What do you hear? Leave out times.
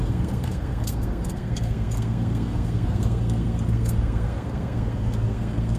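Engine and road noise inside a moving Ford's cabin: a steady low drone with road rumble, and small light clicks and rattles scattered throughout.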